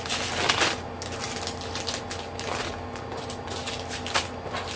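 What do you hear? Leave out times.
Small plastic bags of diamond-painting drills being handled and sorted, with irregular crinkling and clicking.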